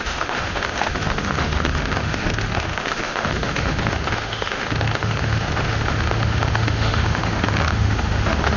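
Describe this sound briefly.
Steady rain falling, a dense hiss of countless small drop ticks.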